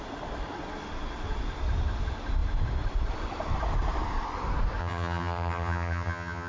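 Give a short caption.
Electric tram in motion: a steady low rumble of the running gear.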